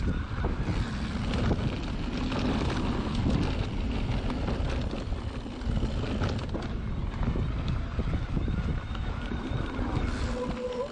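Wind buffeting the microphone and a mountain bike's tyres and frame rattling over a dirt trail on a fast descent. A short squeal sounds near the end, and then the noise drops as the bike slows.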